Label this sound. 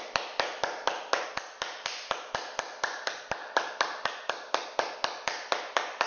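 hand clapping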